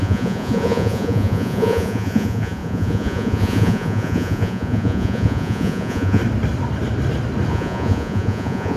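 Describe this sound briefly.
Freight train cars rolling past close below: a steady rumble of steel wheels on rail with clickety-clack over the rail joints.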